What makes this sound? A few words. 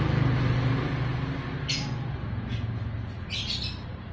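lovebird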